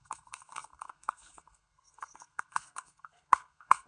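Slime being squeezed and worked in the hands, giving off an irregular string of short wet clicks and pops, a few a second. The loudest come near the end.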